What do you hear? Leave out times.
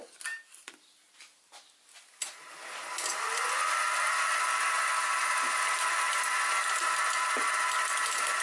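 A brief squirt from an aerosol lubricant can and a few clicks.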